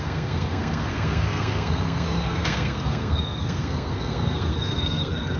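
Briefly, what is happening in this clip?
Steady low rumble of background noise.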